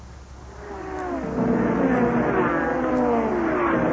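Race car engine. It grows louder over the first second and a half, then runs on with its pitch falling slowly and steadily.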